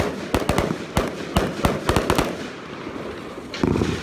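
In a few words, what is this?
fireworks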